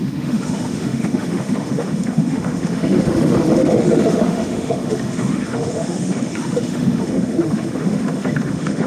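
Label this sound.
water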